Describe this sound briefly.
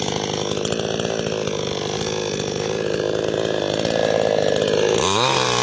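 Small chainsaw cutting through red gram (pigeon pea) stalks at ground level to harvest them.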